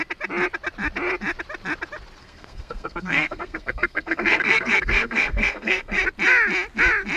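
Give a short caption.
Huge flocks of ducks and geese calling overhead: a dense, unbroken chorus of quacks and honks.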